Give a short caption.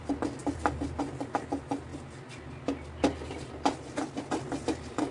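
Wooden spatula clicking and scraping against an aluminium kadai while curry leaves are dry-roasted: a fast, irregular run of sharp clicks over a low steady hum.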